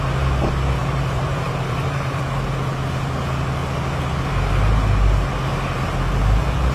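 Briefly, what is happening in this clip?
Strong hurricane wind buffeting the microphone.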